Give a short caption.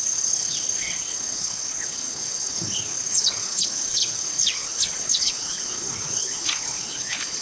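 Dusk countryside ambience: a steady high-pitched insect drone.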